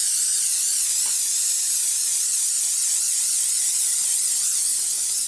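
Aerosol can of nonstick cooking spray hissing in one long continuous spray as a round metal cake pan is greased to keep it from sticking; the spray cuts off near the end.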